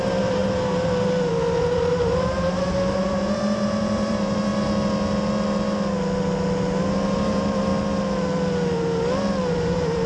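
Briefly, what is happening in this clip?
FPV freestyle drone's brushless motors and propellers whining steadily, the pitch wavering up and down with the throttle, heard up close from the drone's own camera along with rushing air.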